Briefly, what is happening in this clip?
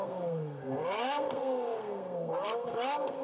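A BMW E60 M5's V10 engine, breathing through an Eisenmann Race exhaust whose stock muffler has been cut off and clamped, being free-revved while parked.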